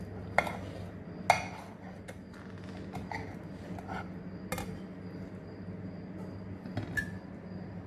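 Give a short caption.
Metal carving fork and knife clinking and scraping against a glass platter and a china plate while grilled chicken is cut and served: a few sharp clinks.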